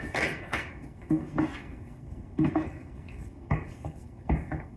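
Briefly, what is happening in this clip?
A spatula scraping and knocking against the inside of a plastic bucket as sticky risen dough is worked out onto a floured board: an irregular string of short hollow knocks and scrapes.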